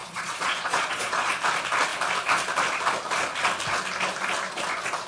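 Audience applauding. The clapping starts sharply just after the start and holds steady throughout.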